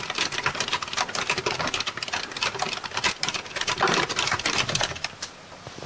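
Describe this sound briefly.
An African hedgehog running in a plastic exercise wheel: rapid, light clicking and pattering of its feet and the turning wheel.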